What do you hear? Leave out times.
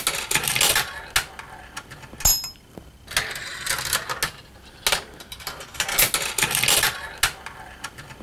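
Steel marbles rolling and clattering through a plastic marble run in repeated runs of rattling clicks.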